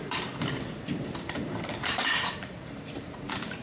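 Wire retaining clip and plastic fuel tank baffle clicking and rattling as they are handled, with a sharp click shortly after the start and a louder cluster of clicks about two seconds in.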